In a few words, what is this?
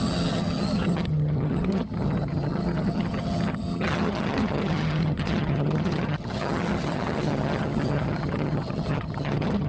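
drone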